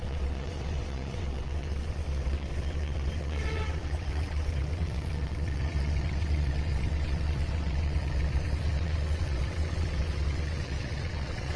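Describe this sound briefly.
Yanmar ViO30-5 mini excavator's diesel engine idling steadily.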